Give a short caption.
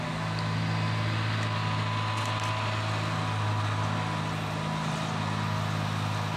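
Steady low motor hum.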